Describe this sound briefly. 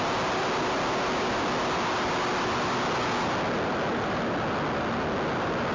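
RC model airplane's motor and propeller with wind rush, picked up by a camera riding on the plane: a loud, steady noise with a faint hum that shifts in pitch as the throttle changes.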